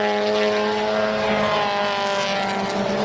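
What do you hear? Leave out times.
Several circuit race cars running hard past one after another, their engine and exhaust notes overlapping and rising and falling in pitch as they accelerate and lift through the corner.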